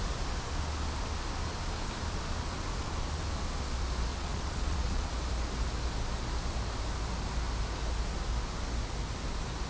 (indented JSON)
{
  "title": "Kyrkvägen, Nyland, Sverige - Graveyard compost",
  "date": "2020-09-05 14:42:00",
  "latitude": "63.08",
  "longitude": "17.75",
  "altitude": "1",
  "timezone": "Europe/Stockholm"
}